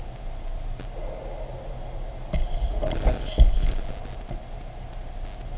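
Steady low room hum, with a short cluster of soft knocks and rustles about two and a half seconds in, the strongest a dull thump, typical of handling on a desk.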